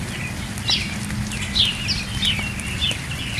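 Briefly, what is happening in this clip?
Many small birds chirping in quick, high calls over a steady background of rain.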